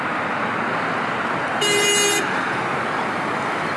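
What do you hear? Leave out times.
Steady road traffic noise from cars passing on a busy city street.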